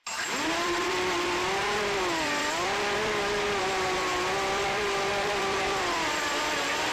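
FPV racing quadcopter's brushless motors starting abruptly just after a brief silence and whining steadily as it lifts off the grass and flies low, the pitch dipping twice with the throttle, once in the middle and again near the end.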